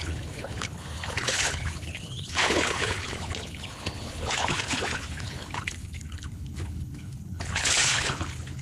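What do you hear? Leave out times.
Water splashing as a hooked catfish thrashes at the surface beside rocks.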